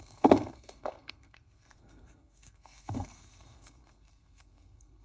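A snap-off utility knife blade scraping the surface of a lump of dry edible clay, with faint scratching and two louder crunchy strokes, about half a second in and about three seconds in.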